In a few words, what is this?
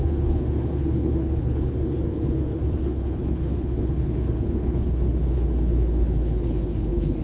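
car interior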